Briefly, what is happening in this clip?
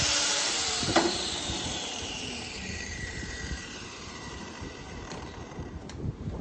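Handheld power tool used for hoof trimming, running steadily at the cow's hoof.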